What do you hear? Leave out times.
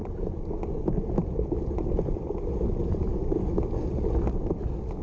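Steady rumble and rattle of a cyclocross bike riding over bumpy grass, heard from a camera riding along with it, with a few sharp knocks from the rough ground.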